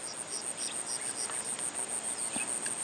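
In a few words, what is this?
insect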